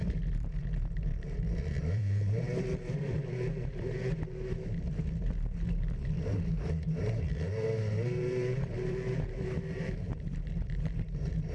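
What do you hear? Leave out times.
Racing jet ski engine at high revs, its pitch rising and falling again and again as the throttle is worked, with the hiss of water spray and wind rushing over the bow-mounted microphone.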